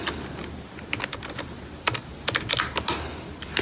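Keys of a Casio fx-82ZA PLUS scientific calculator being pressed as a subtraction is keyed in: about a dozen faint, irregular clicks, the loudest about three seconds in.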